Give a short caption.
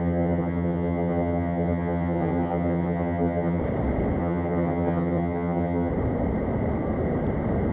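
Loud, steady rushing of a monsoon-fed waterfall in full flow.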